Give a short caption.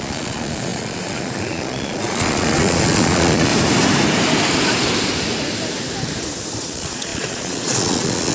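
Sea surf breaking on a sandy beach.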